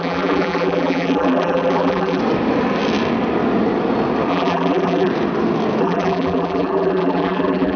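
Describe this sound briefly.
Harrier jump jet's Rolls-Royce Pegasus turbofan running at high power.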